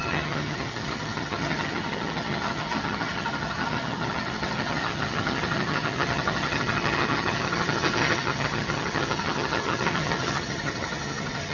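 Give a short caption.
Steady running noise of factory machinery.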